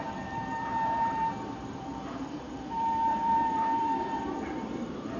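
Indian Railways WAP-4 electric locomotive approaching at speed: its horn holds one steady note that ends about a second in, then sounds a second long blast about two and a half seconds in, over the rumble of the oncoming train.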